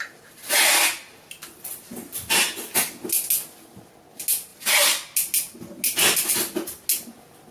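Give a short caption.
Hands turning the swivel joints of a black 360-degree rotating faucet: scattered rubbing swishes and clicks.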